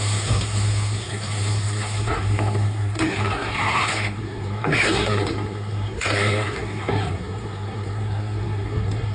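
Water poured in a thin stream into the broth in a wok, splashing steadily, louder in two spells in the middle, with a sharp knock at the start of the first and at the end of the second.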